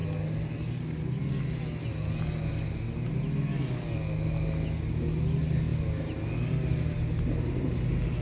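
A car engine running with a steady low rumble, its pitch wavering up and down.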